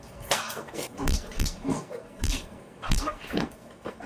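A series of hard smacking blows, four loud ones roughly half a second to a second apart, with a person's wordless voice sounds between the hits.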